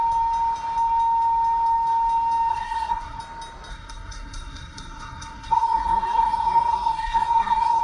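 Train sounding its horn in two long, steady single-note blasts. The first is already sounding and stops about three seconds in; the second starts about five and a half seconds in and is still going at the end.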